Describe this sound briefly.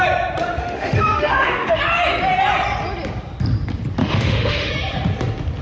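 Basketballs bouncing on a hardwood gym floor amid young players' voices calling out, echoing in a large gymnasium.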